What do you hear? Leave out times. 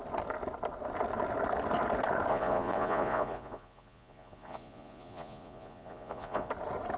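Lego train running along plastic track: a steady whirring rattle from its small electric motor and wheels, with scattered clicks.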